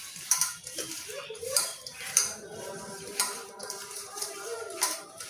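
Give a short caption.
Soaked soya chunks being mixed by hand with yogurt and spices in a stainless steel bowl, with irregular clinks of hand and bangle against the metal bowl.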